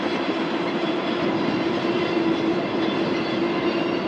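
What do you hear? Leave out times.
Double-stack intermodal freight cars rolling past, steel wheels on rail making a loud, steady rolling noise with a sustained hum underneath.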